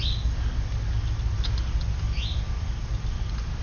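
Two short, high bird chirps about two seconds apart over a low steady background rumble, with a couple of faint clicks in between.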